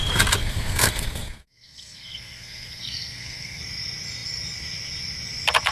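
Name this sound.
sound effects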